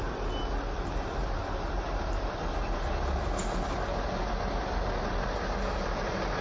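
A bus engine running as the bus drives slowly past at close range: a steady, loud low rumble.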